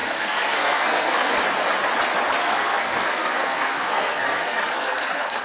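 Audience applauding: a dense, steady clapping that swells up within the first half-second and begins to taper near the end.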